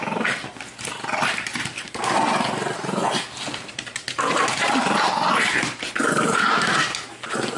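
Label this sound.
dog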